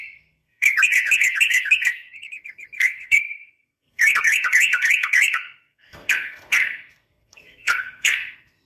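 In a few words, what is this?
bulbul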